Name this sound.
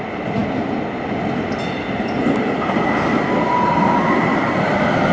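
light-rail train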